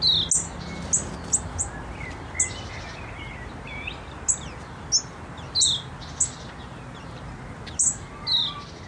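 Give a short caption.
Small aviary birds, finches among them, chirping.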